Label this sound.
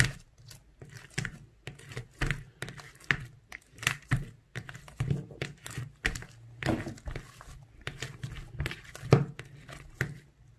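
slime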